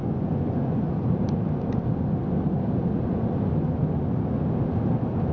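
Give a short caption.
Steady low rumble of a car's tyres and engine at highway speed, heard from inside the cabin.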